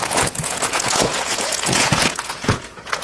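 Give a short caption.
Plastic shrink-wrap crinkling and tearing as it is stripped off a cardboard trading-card hobby box.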